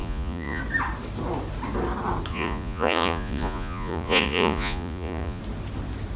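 A puppy and an adult small dog play-fighting, giving short yips and whimpers, with three louder sharp yelps about three and four seconds in.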